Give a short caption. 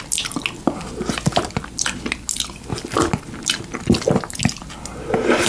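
Close-miked wet mouth sounds of licking plain yogurt off a foil cup lid: an irregular run of sharp tongue and lip smacks.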